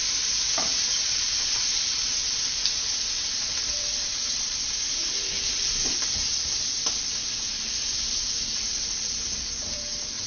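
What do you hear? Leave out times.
Butter and lemon juice sizzling in a hot frying pan with capers and garlic, a steady frying hiss as the piccata pan sauce cooks.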